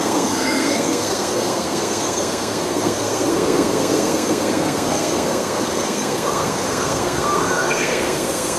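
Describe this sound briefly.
Summer evening outdoor ambience beside a woodland pond: a steady low background rumble under a thin, continuous high insect tone.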